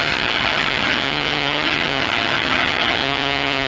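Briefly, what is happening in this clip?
Gas chainsaw running under load while ripping along the length of a large pine log. The engine pitch rises and falls over and over as the cut loads and eases the saw.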